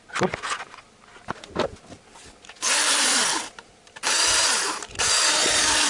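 Cordless drill-driver with a 10 mm socket spinning off the nuts that hold the ignition coils on a Honda D17A engine, in three short runs, each rising and falling in pitch. A few light clicks of the socket being fitted come before the first run.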